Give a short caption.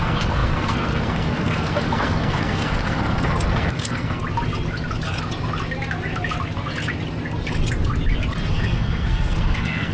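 Water pouring and splashing in two loud bursts.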